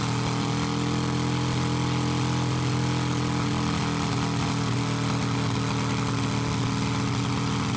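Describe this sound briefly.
Air-cooled Volkswagen flat-four engine on an open test stand running flat out through open exhaust stacks, throttle held wide open with the carburetor return spring removed, being run to destruction.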